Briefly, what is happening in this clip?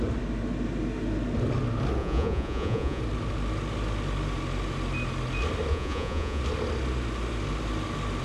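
Rotax 800 E-TEC two-stroke twin snowmobile engine on a dyno, running roughly at low revs.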